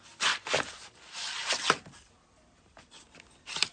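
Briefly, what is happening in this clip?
Maped Color'Peps Brush plastic felt-tip markers clicking and clattering against each other as they are taken out of their cardboard tray and set down on a notebook.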